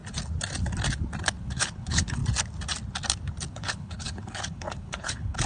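Hands digging through sand and shell grit while clam-hunting: an irregular run of short scraping clicks, several a second. Low wind rumble on the microphone underneath.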